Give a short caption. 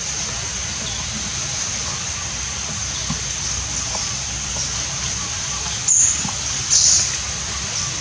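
Forest ambience: a steady high-pitched insect drone over a low rumble, with a few faint ticks.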